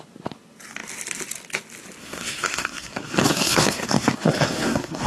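A padded mailer envelope crinkling and crackling as it is handled and pulled open. The crackles are sparse at first, then louder and denser from about three seconds in.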